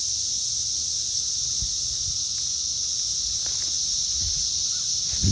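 Dense chorus of periodical cicadas: a loud, steady, high-pitched buzz with no break, with a short low thump just before the end.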